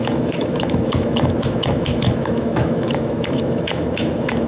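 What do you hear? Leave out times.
Plastic hand-soap bottle squeezed and tipped while thick liquid soap pours into a plastic bowl.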